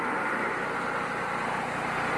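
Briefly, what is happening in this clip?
KD 580 WG Pro mini rice mill running steadily while it mills paddy, its vibrating hopper feeding the grain.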